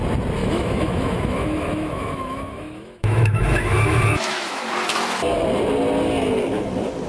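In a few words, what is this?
race car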